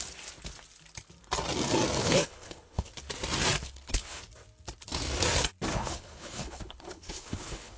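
Plastic stretch wrap and packing tape being slit with a box cutter and torn open on a cardboard box: three loud tearing bursts about one and a half, three and a half and five seconds in, with plastic crinkling and rustling between.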